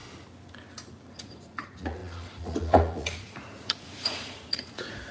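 Scattered, irregular light metallic clicks and clinks as the steel and friction plates of a Honda motorcycle clutch are worked loose from the clutch basket by hand and with needle-nose pliers.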